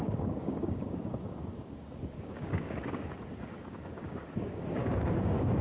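Thunderstorm: rain falling steadily under rolling thunder. A rumble fades over the first couple of seconds, and another builds about five seconds in, loudest near the end.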